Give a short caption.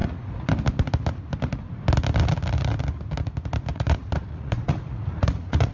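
Fireworks going off in rapid succession.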